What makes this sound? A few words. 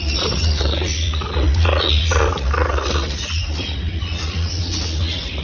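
puppy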